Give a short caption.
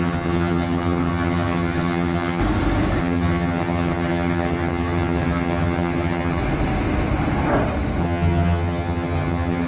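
Diesel engine of an Isuzu tractor truck running steadily as it pulls a flatbed trailer across a barge's deck and off down its ramp, with a few sharp clanks along the way.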